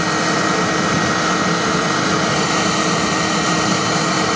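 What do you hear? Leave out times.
Homemade waste-oil drip forge burner running with a steady roar and a constant hum.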